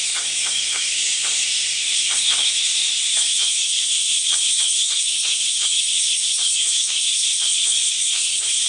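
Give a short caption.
Loud, unbroken chorus of cicadas: a dense, high, rapidly pulsing buzz that swells and eases slightly but never stops.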